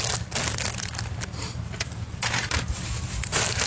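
Plastic food packaging crinkling and rustling as it is handled, in a string of short bursts.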